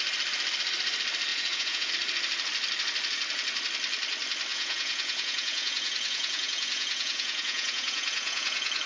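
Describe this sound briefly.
Tohatsu 5 hp four-stroke single-cylinder outboard motor running steadily at an even speed, with no revving.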